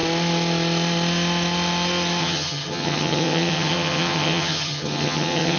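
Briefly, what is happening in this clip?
Tanaka 25 cc petrol brush cutter (34 mm bore) revved repeatedly by its throttle trigger.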